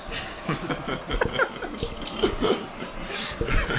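Men chuckling and laughing in short, broken snatches.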